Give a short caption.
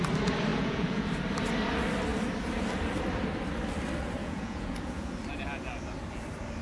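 An airplane passing low overhead.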